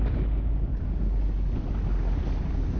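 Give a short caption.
Suzuki Burgman AN400 maxi-scooter riding at town speed: its single-cylinder four-stroke engine runs steadily under a low rumble of wind buffeting the microphone.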